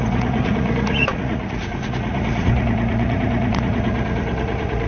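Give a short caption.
Diesel engine of a 2007 Komatsu PC35MR-2 mini excavator idling steadily, heard from inside the operator's cab, with a few light clicks.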